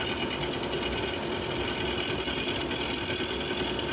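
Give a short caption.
Wood lathe spinning a black walnut blank while a spindle roughing gouge cuts it round.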